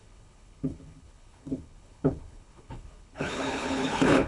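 A few light knocks, then a Ryobi cordless drill runs into wood for about a second and winds down as it stops.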